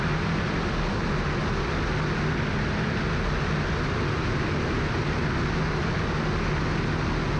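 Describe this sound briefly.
Cessna 150's four-cylinder Continental O-200 engine and propeller droning steadily in flight, heard from a camera mounted outside under the wing, with heavy wind rush over it.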